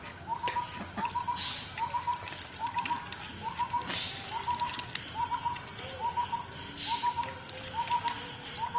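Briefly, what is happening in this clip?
A bird calling.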